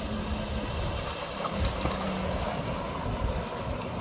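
Wind rumbling on the microphone over water splashing at the side of a boat as a big blue catfish thrashes at the surface on a jug line, with a low hum that comes and goes.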